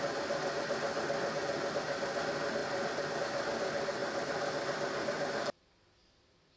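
Metal lathe running with the turning tool cutting a taper on the metal workpiece: a steady mechanical whirr with a steady tone running through it. It cuts off abruptly about five and a half seconds in, leaving only faint hiss.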